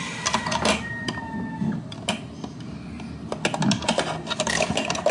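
Light plastic clicks and taps from a quartz alarm clock's battery compartment as a battery is fitted, scattered and growing more frequent in the second half.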